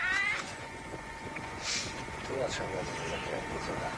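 Indistinct voices of people talking, too faint and broken to make out, over a steady faint high-pitched tone.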